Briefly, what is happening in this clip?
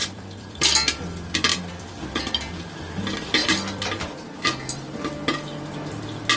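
Popcorn kernels bursting in hot oil in a pan under a transparent lid.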